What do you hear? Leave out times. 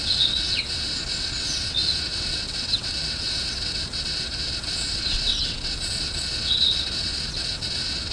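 Small garden birds giving short chirps and calls in scattered little clusters.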